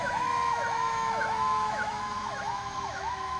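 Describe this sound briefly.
Fire truck sirens passing.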